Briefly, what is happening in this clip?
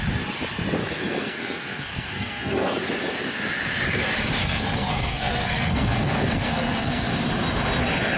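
Twin-turbofan business jet (Cessna CitationJet CJ2) rolling out after landing and taxiing.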